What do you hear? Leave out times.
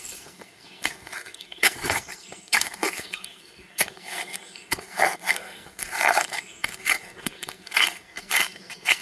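Dirt being dug and scraped in a small hole, a run of short sharp scrapes and knocks.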